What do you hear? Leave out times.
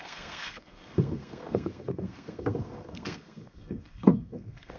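Irregular knocks, thumps and rustling as a landed bass and the landing net are handled in a fishing kayak, with gear bumping against the hull.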